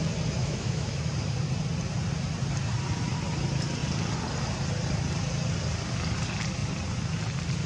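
Steady low rumbling background noise, with no animal calls standing out and a few faint clicks near the end.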